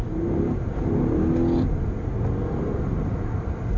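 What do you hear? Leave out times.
Honda Odyssey minivan's engine revving up several times, heard from inside the cabin, as the van is driven to get it moving out of deep snow with traction control switched off.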